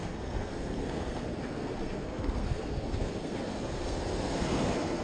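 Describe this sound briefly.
Ocean surf washing and breaking.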